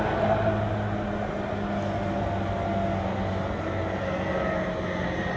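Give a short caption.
Running noise of a Tokyu 5050 series electric train heard inside the car: the steady hum and whine of its Hitachi IGBT-VVVF-controlled traction motors over the rumble of wheels on rails.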